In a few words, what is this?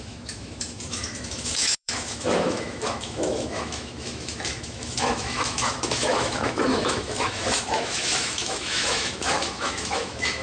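dog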